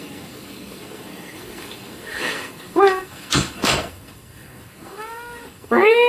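Black domestic cat meowing: a short meow about halfway through, a fainter meow, then a louder, drawn-out meow near the end. Two sharp knocks come just after the first meow.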